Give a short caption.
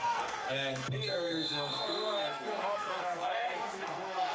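Spectators' voices talking and shouting over one another in the stands during a football play.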